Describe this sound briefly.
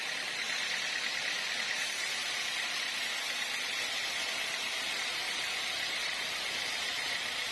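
Homemade band sawmill running steadily, its band blade sawing a mahogany beam into boards: an unbroken high whine over a steady hiss.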